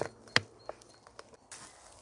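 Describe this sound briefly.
Blue electrical tape being pulled off its roll and wound around a plastic bottle and a birch trunk: a few sharp snaps and clicks.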